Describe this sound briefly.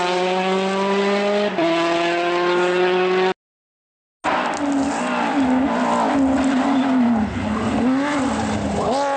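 Rally car engines at full throttle: a Citroën DS3 rally car accelerates up through the gears, its pitch climbing and dropping back at each of several upshifts.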